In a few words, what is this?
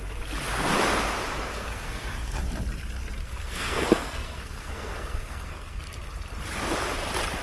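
waves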